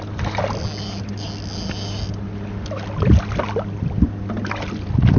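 Boat engine idling with a steady low hum. Splashing near the end as a fish is scooped into the landing net.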